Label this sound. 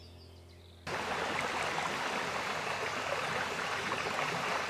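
waterfall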